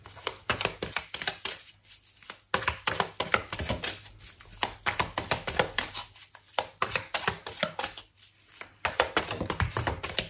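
A deck of tarot cards being shuffled by hand: rapid, irregular flicking and slapping of card against card, in several runs broken by short pauses.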